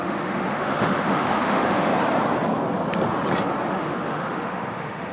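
An SUV passing by on the highway, its tyre and engine noise swelling to a peak about one and a half to two and a half seconds in and then fading away.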